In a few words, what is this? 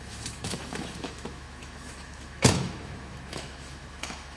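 car door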